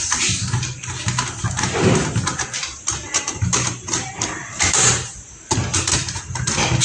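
Small screwdriver turning and loosening a terminal screw on a modular wall switch, making irregular small clicks and metal scrapes, with a sharper click about four and a half seconds in.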